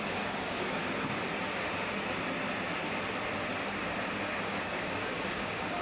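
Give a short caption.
Puffed rice (muri) making machine running with a steady, even mechanical noise.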